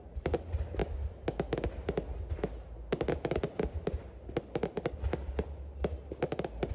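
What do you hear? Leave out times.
Aerial fireworks display.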